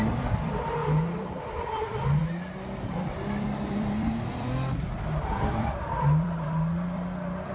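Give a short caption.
Drift car's engine heard from inside the cabin on a drift run, revving up and dropping back again and again as the throttle is worked, with the tyres skidding on the pavement.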